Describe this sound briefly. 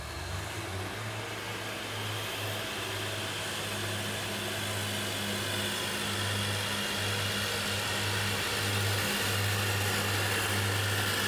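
Diesel multiple unit passing close on the near track, its underfloor diesel engines running with a steady low hum.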